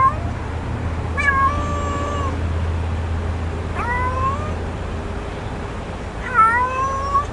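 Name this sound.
kitten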